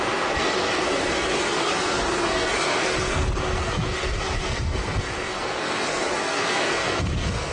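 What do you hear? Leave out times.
Jet engines of a Japan Airlines Boeing 737-800 running at high thrust on its takeoff roll: a loud, steady roar. Strong wind buffets the microphone in irregular low rumbles throughout.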